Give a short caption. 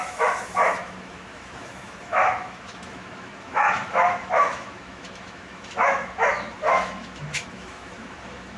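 A dog barking repeatedly in quick runs of three or four barks.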